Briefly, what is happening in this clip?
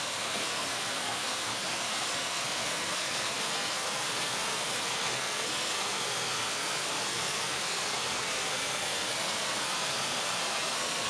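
Waterfall cascading over rock: a steady, unbroken rush of falling water.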